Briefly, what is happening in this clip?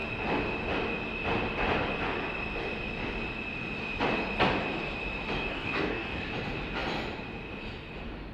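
R160 subway train pulling out and running past on the platform track: a loud rumble with repeated sharp clacks of wheels over rail joints and a steady high-pitched tone held through most of the pass.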